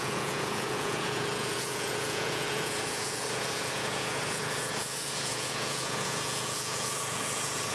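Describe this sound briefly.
KM Crackjet II hot-air lance running: its small engine and propane burner drive a steady rushing blast of hot air into an asphalt crack to clean and dry it before sealing.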